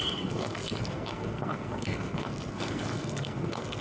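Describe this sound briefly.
A person eating close to the microphone: irregular crunching, chewing and mouth clicks while eating watery fermented rice (panta bhat) with fried potato, pointed gourd and fish.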